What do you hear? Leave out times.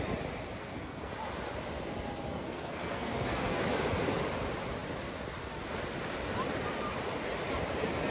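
Gulf of Mexico surf: small waves breaking and washing in at the shoreline.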